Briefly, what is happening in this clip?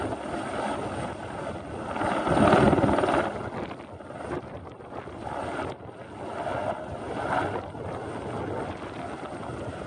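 Eurocopter AS350B2 (Airbus H125) single-engine helicopter running with its rotors turning.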